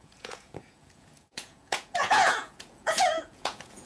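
Knocks and bumps from the camera being grabbed and handled, then two short, loud vocal yelps about a second apart in the second half.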